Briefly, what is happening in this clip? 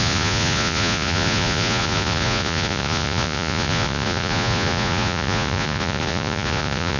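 Airbus A320 engine dry-cranking on its air starter, with no fuel or ignition, heard from inside the cockpit.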